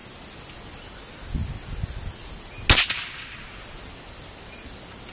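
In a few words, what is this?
rifle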